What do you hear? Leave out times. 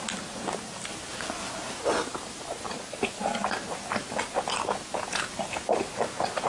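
Close-up eating: crunchy bites and chewing in an irregular series of short crunches.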